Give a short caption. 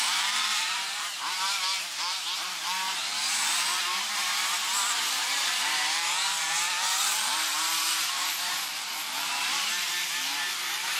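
Several small two-stroke nitro engines of 1:8 scale off-road RC buggies running at high revs. Their high-pitched whines overlap and constantly rise and fall as the cars accelerate and brake around the track.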